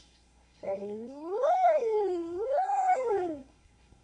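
A cat's long drawn-out meow, its pitch rising and falling twice over nearly three seconds.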